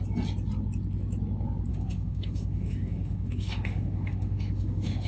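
A cat chewing and licking soft durian flesh close up: irregular small wet clicks and smacks, over a steady low hum.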